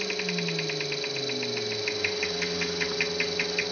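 Small experimental motor-generator running on a workbench: a steady electrical hum under an even, rapid ticking of about five ticks a second, with a few sharper clicks near the end.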